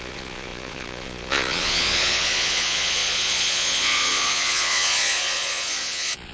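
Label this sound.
angle grinder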